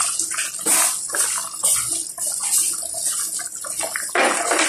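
Chicken tinola broth with green papaya boiling in a pan, bubbling with irregular small pops.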